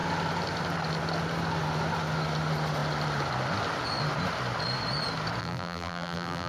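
Italjet Buccaneer 250i V-twin motorcycle engine running under way at a steady pitch over wind and road noise. In the second half its pitch dips and rises a few times as the throttle is eased and reopened, then settles again.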